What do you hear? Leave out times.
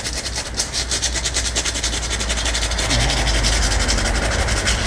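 Hand-scuffing the inside of a small metal lamp reflector cup with abrasive paper, in quick, even back-and-forth rubbing strokes. The surface is being keyed so that it will bond to the headlight reflector.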